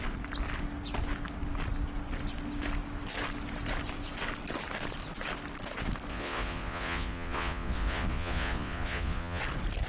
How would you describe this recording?
Escaping all the people and noise, go for a walk by yourself and enjoy the voice of the nature and of cause: new beers being delivered!